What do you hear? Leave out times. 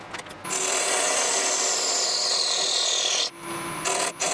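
A turning tool cutting a spinning blank of elm burl and blue epoxy resin on a wood lathe.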